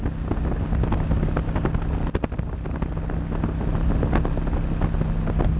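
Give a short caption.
Motorcycle engine running steadily at highway speed, with heavy wind noise buffeting the microphone and crackling throughout.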